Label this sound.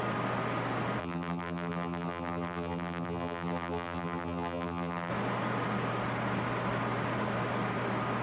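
electric fan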